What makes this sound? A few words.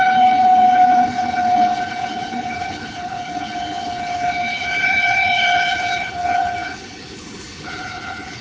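train horn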